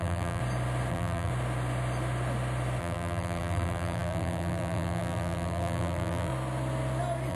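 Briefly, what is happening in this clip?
A John Deere excavator's diesel engine running steadily.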